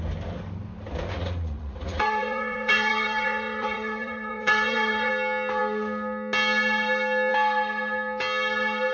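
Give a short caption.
A bronze church bell with strike note A-flat, cast in 2006 by Perner of Passau, being rung.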